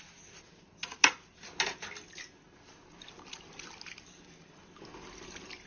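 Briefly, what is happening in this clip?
A plastic scoop scraping and knocking through wet sand and cement as the mortar is mixed by hand.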